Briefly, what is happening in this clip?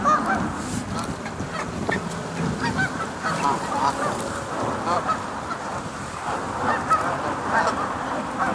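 Canada geese honking at close range, many short calls throughout.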